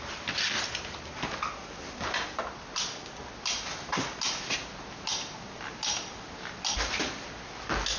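A hand-held caulking gun being squeezed along the wall, its trigger and ratchet giving a run of sharp clicks, about two a second.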